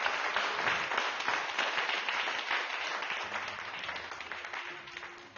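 Crowd applauding, the clapping dying away gradually.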